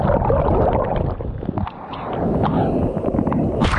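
Small surf waves washing up the sand at the water's edge, the rush swelling twice, with a sharp splash about three and a half seconds in, and wind buffeting the microphone.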